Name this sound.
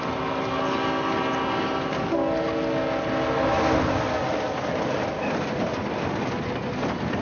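train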